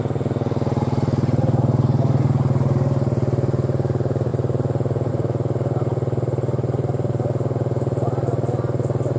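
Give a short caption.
Passenger train hauled by a diesel-electric locomotive passing at speed, its coaches' wheels clattering over the rails.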